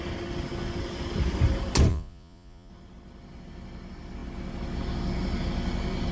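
Low rumble of a stationary Volvo lorry's diesel engine heard inside the cab. About one and a half seconds in there is one sharp knock, after which the sound drops away suddenly and then slowly builds back up.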